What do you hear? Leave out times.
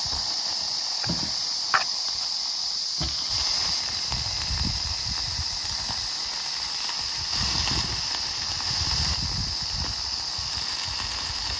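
Scattered clicks and taps of food and chopsticks in a small aluminium pot as natto and a block of Spam go in and are broken up, over a steady high hiss of summer insects.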